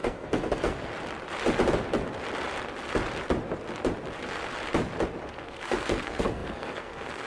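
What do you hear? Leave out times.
Fireworks display.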